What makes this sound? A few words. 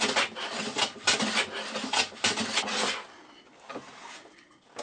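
hand plane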